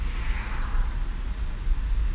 cologne, innere kanalstrasse, stadtauswärts im verkehr
innere kanalstrasse stadtauswärts - nach köln nord - verkehr an ampel und anfahrt- nachmittags - parallel stadtauswärts fahrende fahrzeuge - streckenaufnahme teil 05
soundmap nrw: social ambiences/ listen to the people - in & outdoor nearfield recordings